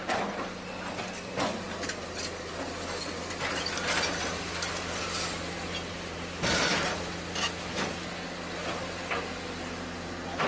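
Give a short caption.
Irregular metallic clanks and knocks, a few much louder than the rest, over a steady low hum.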